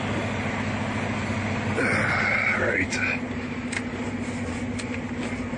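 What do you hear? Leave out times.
Semi-truck diesel engine running, heard from inside the cab while the rig is reversed into a parking spot.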